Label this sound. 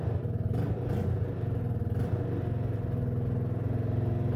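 buggy engine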